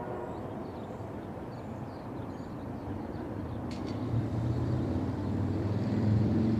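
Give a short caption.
Distant diesel locomotive approaching.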